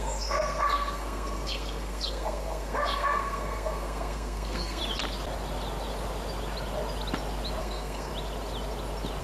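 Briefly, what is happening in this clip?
Songbirds singing, with many short high chirps and calls over faint background noise.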